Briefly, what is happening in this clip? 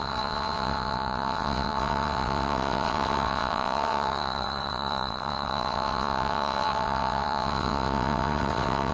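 Voyager 3 drone's electric motors and propellers whining steadily in flight, heard close up through the drone's own camera microphone. Several whining tones waver slightly in pitch as the throttle shifts, over a low rumble.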